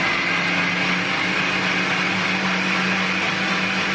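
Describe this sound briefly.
Electric blender running steadily at speed, puréeing a watery sauce of fermented red bean curd, garlic and vinegar.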